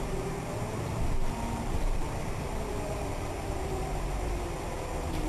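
Interior noise of a Solaris Urbino 8.6 city bus under way: a steady low rumble from the engine and drivetrain, with faint whining tones that slide in pitch. Two louder knocks come about a second and a half and two seconds in.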